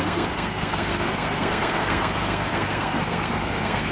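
Cicadas buzzing in a steady high chorus that pulses faintly, over a faint low hum.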